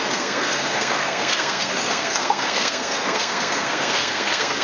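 HM-ZD6418 automatic rigid box making machine running: a steady mechanical clatter of many quick clicks and knocks over a constant noise.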